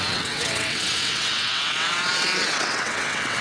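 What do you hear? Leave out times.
Miniature diesel engines of 1950s rail-track model racing cars running at high revs with a high-pitched buzz.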